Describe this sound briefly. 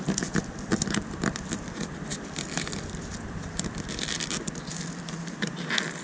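Braided fishing line sawed back and forth behind a glued-on plastic boat emblem, cutting through its torch-softened adhesive tape with many irregular short, scratchy clicks.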